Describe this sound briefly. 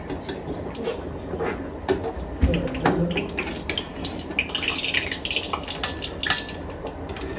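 Metal spoon clinking and scraping against steel cookware as ground coconut-and-spice paste goes into the beef curry and is stirred, in irregular clinks.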